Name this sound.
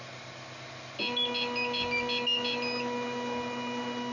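3D printer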